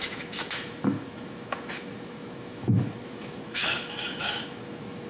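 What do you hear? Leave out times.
Short clicks, clacks and scrapes of the STG U9's metal and polymer parts being handled and pulled apart during disassembly. Several clacks carry a brief metallic ring.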